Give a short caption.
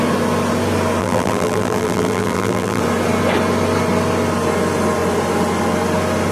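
Old Hitachi EX200 crawler excavator working: its diesel engine runs with a steady low hum and a higher whine that swells now and then, with scattered sharp knocks from the machine as it digs.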